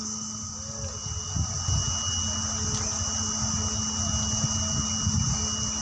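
Steady high-pitched insect chorus, crickets or similar, with one thin unbroken whining tone held throughout. Under it, a low hum early on and irregular low rumbling from about one and a half seconds in.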